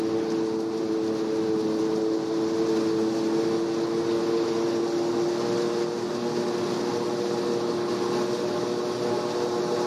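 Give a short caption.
Claas Jaguar 850 forage harvester running under load while chopping standing maize: a loud, steady drone with a strong whine, and a tractor running alongside.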